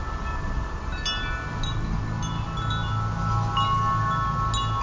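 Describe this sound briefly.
Wind chimes ringing continuously, many struck tones overlapping and ringing on, over a steady low rush of wind.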